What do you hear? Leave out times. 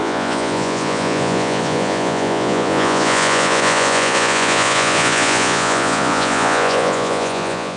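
Automatic car wash's polyethylene brushes and water spray scrubbing over the car, heard from inside the cabin.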